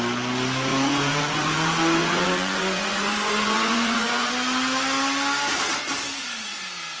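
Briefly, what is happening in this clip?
Supercharged Honda Civic FN2 Type R four-cylinder engine on a chassis dyno: it runs steadily.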